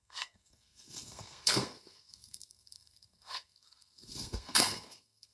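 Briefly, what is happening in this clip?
Axe chopping wood on the ground.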